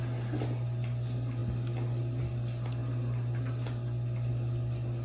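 Steady low hum of a quiet kitchen, with a few faint small clicks and taps scattered through it.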